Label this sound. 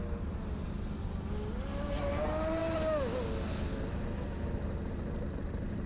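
boat engine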